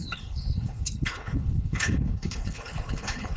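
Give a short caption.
Steel bar being twisted cold in a bench vise with a Stilson pipe wrench levered by a length of pipe.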